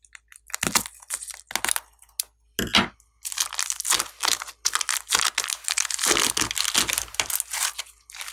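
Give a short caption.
Slime packed with small foam beads being squeezed and kneaded in a plastic piping bag.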